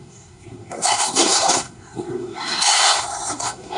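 Serrated hand peeler scraping the skin off a bottle gourd in two long strokes, one about a second in and one about three seconds in, each lasting just under a second.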